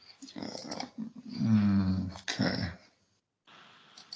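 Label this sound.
human voice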